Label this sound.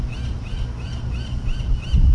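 bird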